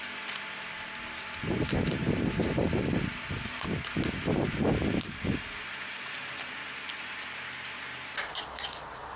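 Paper wrapping of a small photocard package rustling and crinkling for a few seconds as it is cut and pulled open, with a few sharp clicks.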